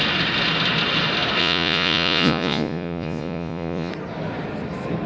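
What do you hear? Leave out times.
A BMT BM 70A all-electric pipe bender's 3 HP motor and gear drive running in high-speed mode, turning the bend die through a 90-degree bend.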